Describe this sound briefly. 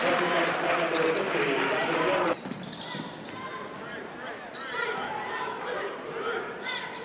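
Live basketball game sound in a gym: a ball bouncing on the hardwood court amid the voices and shouts of a crowd, echoing in the hall.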